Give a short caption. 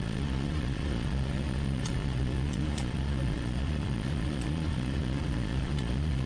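Steady rushing noise with a low hum inside the flight deck of an Airbus A380 climbing after takeoff.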